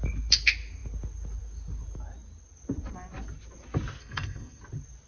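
A steady high-pitched insect chorus, with the sharp double click of a dog-training clicker about half a second in. A few soft thuds follow from paws and feet on the foam mat.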